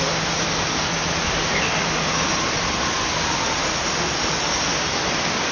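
Steady, even rushing background noise with no clear event, and a faint low hum that fades out around the middle.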